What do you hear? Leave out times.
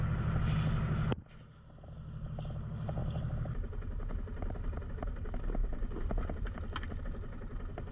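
Fishing boat's engine running steadily with a deep drone, with water rushing past the hull.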